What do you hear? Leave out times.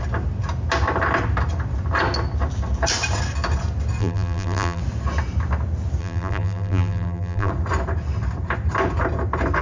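Hitch carriage bolt and spacer plate clinking and rattling against the steel frame rail as they are fished through the frame's access hole.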